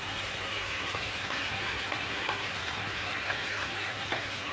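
Curried chicken pieces sizzling steadily in hot oil in a frying pan, as potato chunks are tipped in from a steel pot, with a few faint light knocks as they land.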